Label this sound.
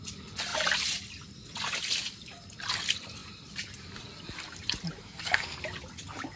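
water splashing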